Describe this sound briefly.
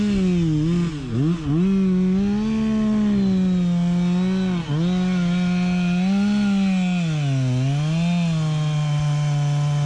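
A two-stroke chainsaw revving up and down over and over. After a sudden cut, a chainsaw runs near full speed as it cuts a tree stump flush with the ground, its pitch dipping now and then under load.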